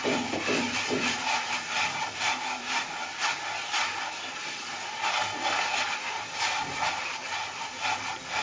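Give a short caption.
Hands rubbing and rolling damp couscous semolina against a tray, a continuous gritty swishing of grains: the semolina being worked with water into small berkoukech pellets.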